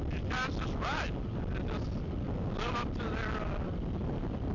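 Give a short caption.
Loud wind buffeting on a helmet-mounted microphone while riding a Yamaha WR450F dual-sport bike at road speed, with the engine running under the roar.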